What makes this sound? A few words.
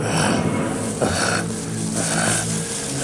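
breathing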